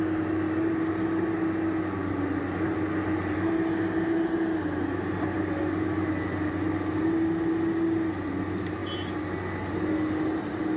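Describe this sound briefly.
Tracked JCB excavator's diesel engine and hydraulics running steadily under load while digging and loading soil, a continuous drone whose pitch dips slightly a few times.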